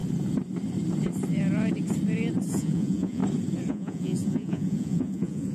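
Wheels of a homemade wooden wagon rolling on a concrete sidewalk while being towed behind a bicycle: a steady low rumble with repeated sharp knocks.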